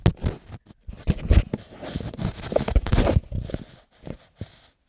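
Handling noise: a camera phone being moved and rubbed against fabric, with rustling and a string of irregular knocks and bumps on the microphone that thin out near the end.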